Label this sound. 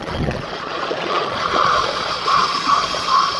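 fishing reel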